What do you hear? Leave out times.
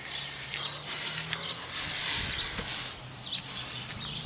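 Small birds chirping again and again in the background, each call a short high chirp, over a low steady hum.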